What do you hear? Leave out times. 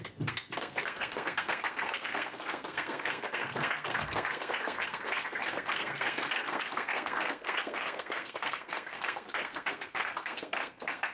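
Audience applauding.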